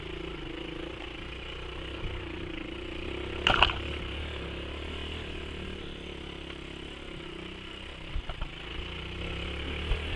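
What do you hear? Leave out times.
A 1982 Honda XL125RC's single-cylinder four-stroke engine runs steadily at low revs while the bike picks its way over ruts and rocks. Sharp knocks and clatter from the bike jolting on the rough ground come a few times.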